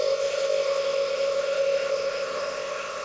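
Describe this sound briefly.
Water pouring from a thin plastic tube into a small flooded hole while the small electric motors of a miniature borewell drilling rig and water pump run.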